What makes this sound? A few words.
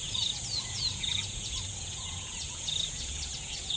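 bird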